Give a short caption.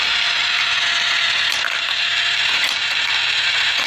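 Mini marble machine running: a steady rattling whir of small metal marbles circling the plastic dishes and riding the lift wheel, with a few sharp clicks as marbles drop and strike.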